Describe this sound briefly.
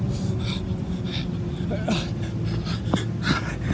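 Scuffing footsteps on artificial turf and heavy breathing as a man comes up close, winded after sprints and burpees.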